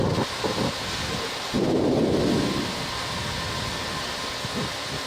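Steady faint hiss, with a short muffled thump just under half a second in and a softer rushing swell about one and a half seconds in that fades over a second.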